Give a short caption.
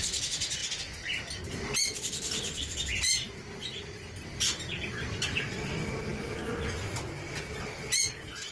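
Pet parrots chirping shrilly in short series of quick, repeated high notes, with pauses between calls.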